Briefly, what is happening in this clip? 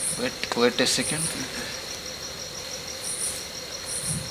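Crickets chirping at night in a steady, evenly pulsed high trill, with short higher-pitched insect calls coming and going over it.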